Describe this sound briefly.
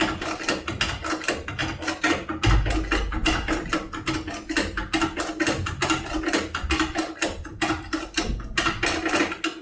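Fast, irregular metal clicking of self-impression magic key tools being worked in a 6+6 lever lock: the tools' pins tick against the steel levers as the lock is worked through its first two turns.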